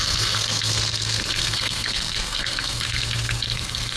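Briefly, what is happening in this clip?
Breaded ladyfish fingers deep-frying in a pan of hot oil: a steady sizzle with many small crackles and pops.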